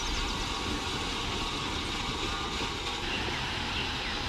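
Steady rumble and hiss of a heavy dump truck and loading machinery running while gravel is loaded into the truck's bed.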